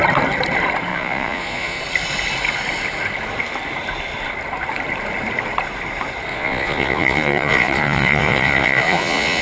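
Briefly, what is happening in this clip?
Muffled underwater water noise from scuba divers, with three long swells of bubbling as they exhale through their regulators.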